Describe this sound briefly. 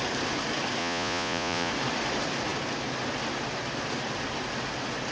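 Light rain falling steadily on rice plants and leaves: an even, continuous hiss.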